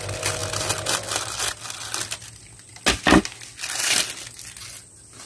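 Scissors cutting through a clear perforated plastic bag, the plastic crinkling and rustling. About three seconds in comes a sharp double knock as the scissors are set down on the table, then a short ripping rustle as the cut plastic is pulled open.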